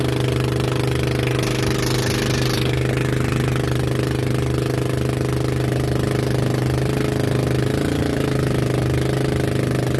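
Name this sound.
boat engine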